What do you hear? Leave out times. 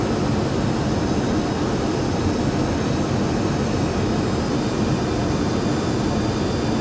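Steady flight-deck noise of a Boeing 737-200 on approach: an even rush of airflow and its Pratt & Whitney JT8D-17A jet engines.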